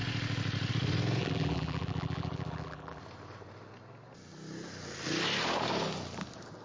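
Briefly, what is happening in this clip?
BMW F850GS motorcycle's parallel-twin engine revving up and down as it accelerates on a loose gravel track, with gravel and dirt spraying from the rear tyre.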